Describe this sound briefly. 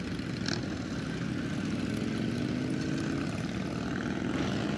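Motorcycle engine running under way among a pack of motorcycles.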